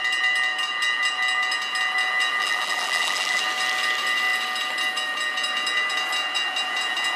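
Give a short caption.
Warning bells of a Dutch AHOB level crossing ringing rapidly, a steady high clanging ring, while the half-barriers come down.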